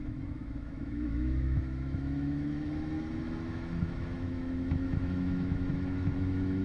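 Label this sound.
motorcycle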